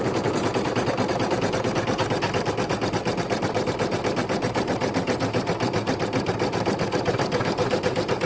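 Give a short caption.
Embroidery machine stitching a design at speed: a fast, steady rattle of needle strokes that runs on without a break.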